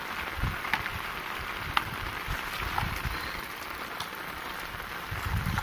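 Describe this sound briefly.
Steady hiss of light rain, a drizzle, falling onto flooded ground, with a few low rumbles.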